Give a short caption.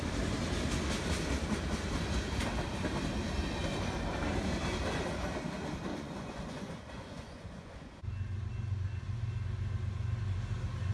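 Trains passing on the main line, with wheels clicking over the rail joints.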